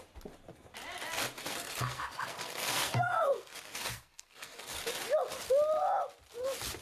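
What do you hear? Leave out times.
Wrapping paper rustling and tearing as a present is unwrapped.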